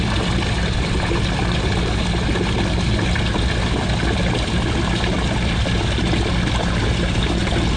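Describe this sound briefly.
Marina water trickling and lapping steadily against the dock, over a steady low hum.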